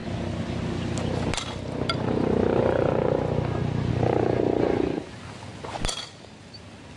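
Two sharp cracks of a softball bat striking a ball, about four and a half seconds apart; the second is the louder and rings briefly. A muffled rumbling noise fills the time between them.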